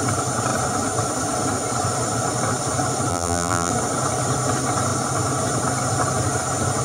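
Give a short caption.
Gas canister stove burner running with a steady hiss under a stainless steel Esbit coffee maker as the water heats toward brewing.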